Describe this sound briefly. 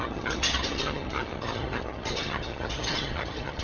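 A dog's claws and paws clicking and tapping on perforated steel stair treads as it makes its way down a metal stairway, in short, irregular steps.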